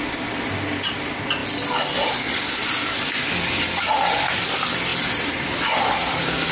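Lamb curry with fresh tomato and spring onion sizzling in an aluminium pot as a metal spoon stirs and scrapes through it. The sizzle grows louder about one and a half seconds in, with a few light knocks of the spoon against the pot.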